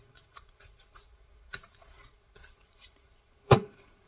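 Paper cut-outs and a plastic glue bottle being handled on a craft mat: soft paper rustles and small clicks, with one sharp knock about three and a half seconds in.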